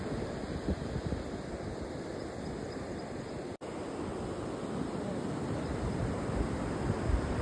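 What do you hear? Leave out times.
Rough sea surf breaking on the shore.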